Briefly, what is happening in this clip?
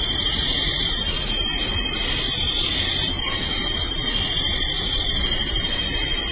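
Night chorus of crickets chirping in rapid, evenly repeating pulses over a steady high-pitched trill.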